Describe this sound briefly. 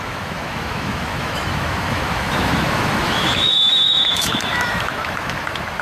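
Open-air football-match sound with wind noise on the microphone and a brief shout from a player early on.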